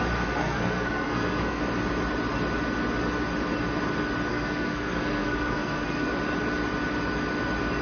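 Campbell Hausfeld rotary screw air compressor running steadily: an even mechanical hum with a few constant whining tones.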